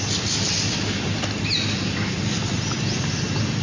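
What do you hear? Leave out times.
Outdoor ambience with a steady low rumble.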